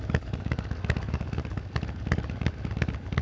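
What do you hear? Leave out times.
Harley-Davidson Forty-Eight's air-cooled 1200 cc V-twin running through a Vance & Hines aftermarket exhaust: a steady, deep stream of rapid exhaust pulses with no clear revving up or down.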